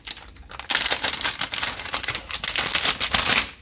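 Clear plastic clamshell pack of soft plastic fishing baits being handled, crackling and clicking in a dense run from about a second in until just before the end.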